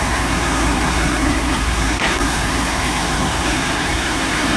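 Steady building-site background with a low rumble and a faint steady hum. About two seconds in comes a single sharp knock, the loudest sound, with a fainter knock just after.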